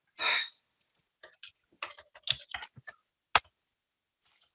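Typing on a computer keyboard: a short rushing noise about half a second in, then a quick run of uneven keystrokes with one sharper, louder click about three and a half seconds in.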